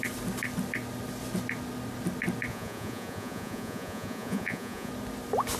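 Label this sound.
phone keyboard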